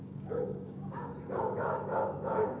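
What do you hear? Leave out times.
Many shelter dogs barking and yipping at once in a kennel block, a continuous overlapping din that swells in several louder surges, over a steady low hum.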